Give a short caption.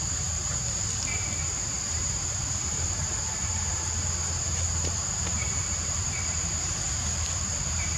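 Steady high-pitched drone of forest insects such as cicadas or crickets.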